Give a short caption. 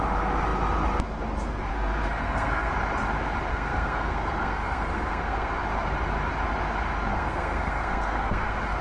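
Steady running noise inside the passenger cabin of an E5 series Hayabusa shinkansen, travelling at a reduced speed of about 120–140 km/h under an earthquake speed restriction.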